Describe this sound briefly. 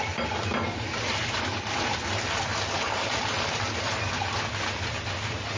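A cooking utensil knocking and scraping against a pan as food is stirred.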